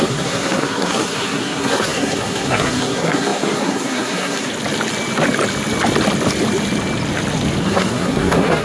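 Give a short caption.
Motorboat under way across open water: a steady engine drone under water splashing and slapping against the hull.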